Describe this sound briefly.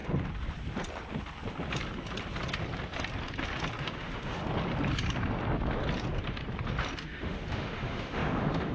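Wind buffeting the camera microphone over the tyres of a mountain bike rolling fast down a loose dirt and stone trail, with many short clicks and rattles as the bike hits bumps and stones.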